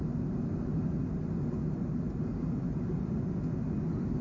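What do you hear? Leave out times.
Steady cabin noise of an Airbus A330-200 airliner in cruise, heard from an economy seat, with most of its weight low down.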